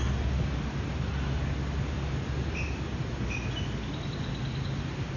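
Steady outdoor rumble and hiss, with a few faint, short, high chirps from about three to four and a half seconds in.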